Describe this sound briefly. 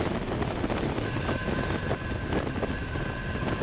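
Honda Hornet 900's inline-four engine running steadily under way, with wind rushing over the microphone.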